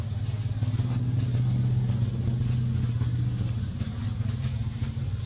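A motor vehicle's engine running steadily as a low hum, growing louder to about one and a half seconds in and then slowly fading, as of a vehicle passing by.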